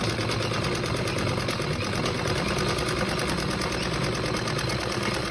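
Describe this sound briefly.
Domestic sewing machine stitching at a steady speed, the needle going in a rapid, even clatter.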